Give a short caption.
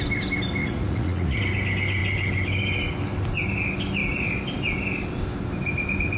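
Songbirds singing and calling.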